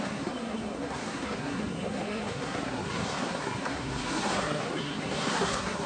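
A motor running at a steady low hum, under rushing wind and water noise that swells for a few seconds in the second half.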